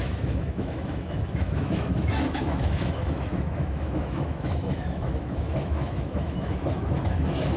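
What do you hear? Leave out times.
Passenger train running along the track.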